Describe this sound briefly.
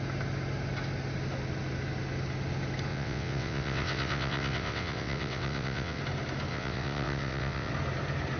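Large Fendt tractor engine running steadily at working revs, powering a tractor-driven wood chipper that is chipping brash fed in by a crane grab. The chipper adds a constant rushing noise.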